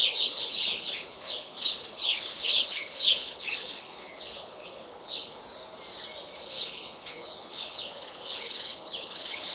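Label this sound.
birds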